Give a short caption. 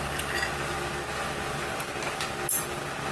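Metal spoon and fork clinking and tapping on a plate and bowl as rice is scooped and food eaten: scattered sharp clinks.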